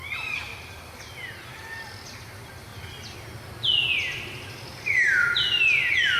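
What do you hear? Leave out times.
A series of short, high animal calls, each falling steeply in pitch, scattered and growing louder.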